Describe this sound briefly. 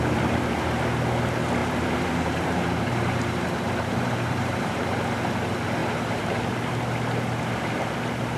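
River water flowing, a steady rushing with a steady low hum underneath.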